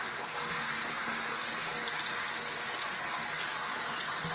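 Steady hiss of water, with a faint low hum underneath.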